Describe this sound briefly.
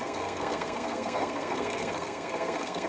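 Rikon 70-100 mini lathe's half-horsepower motor running while a knife blade held on the tool rest scrapes a spinning wooden branch, a dense scraping over a steady motor hum.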